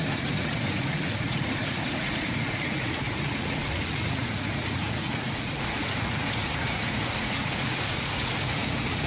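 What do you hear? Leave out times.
Heavy rain falling: a steady, faint hiss.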